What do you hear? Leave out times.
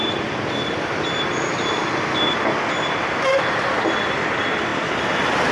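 Steady street traffic of motorbikes and cars passing close by.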